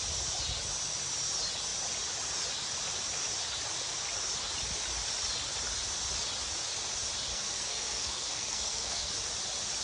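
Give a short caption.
Steady rushing of a creek's water below a footbridge, an even noise with no breaks, over a low fluctuating wind rumble on the microphone. A steady high insect drone runs through it.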